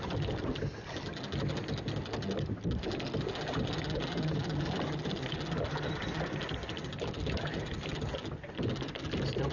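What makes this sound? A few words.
fishing reel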